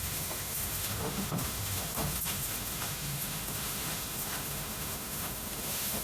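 Raw rice, toasted angel-hair pasta and onion sizzling as they fry in butter and oil in a nonstick pan, stirred with a silicone spatula that scrapes and taps through the mixture now and then.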